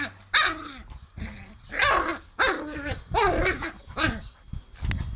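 Bernese mountain dog puppy giving a string of about six short, high barks and growls in rough play.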